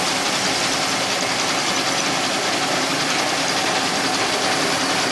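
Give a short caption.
Milling machine's end mill cutting a helical flight into a white plastic rod for a feed screw.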